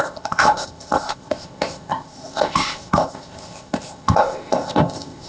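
Light knocks and taps of a teaspoon against a jar and the crock pot as minced garlic is spooned in, irregular and about two a second, some with a slight ring.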